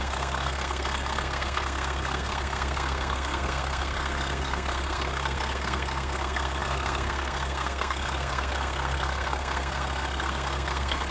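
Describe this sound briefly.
Scania R144's 14-litre V8 diesel idling steadily.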